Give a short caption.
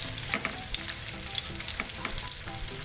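Chopped red onion and garlic sizzling in hot oil in a frying pan, with a steady hiss and frequent sharp clicks of a spatula stirring and scraping against the pan.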